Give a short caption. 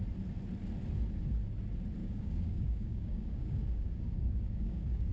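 Steady low rumble of a Range Rover Sport cruising on a wet highway, heard from inside the cabin: engine and tyre noise on the rain-soaked road.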